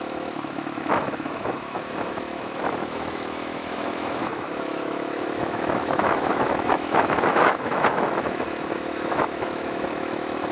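Dirt bike engine running steadily while it is ridden, with scattered knocks and rattles, thickest about six to eight seconds in.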